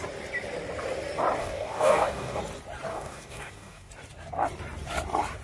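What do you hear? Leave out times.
Street dogs fighting: a string of short, irregular snarls and barks.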